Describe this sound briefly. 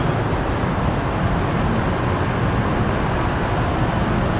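Steady engine rumble of a car ferry and the vehicles idling on its covered deck.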